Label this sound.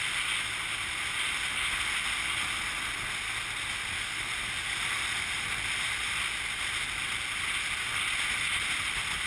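motorbike ride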